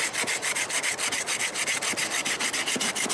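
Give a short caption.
Gardenic folding pruning saw cutting through a thick tree root: fast, steady back-and-forth strokes, each a rasping scrape of the blade in the wood.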